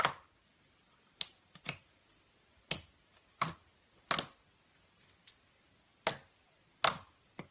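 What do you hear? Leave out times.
Glossy pearly-white slime squeezed and pressed by hand, giving sharp clicking pops as air pockets in it burst.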